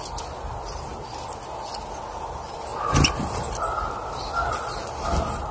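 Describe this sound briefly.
Birds calling outdoors: a few short calls scattered through, over a steady low rumble.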